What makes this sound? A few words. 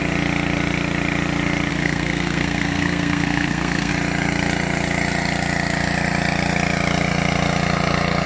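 engine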